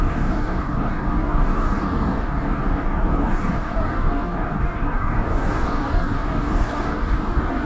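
Toyota Yaris driving along a road, its tyre and road noise heard through a microphone mounted outside on the rear hatch: a steady rumble, with a short hiss rising over it every second or two.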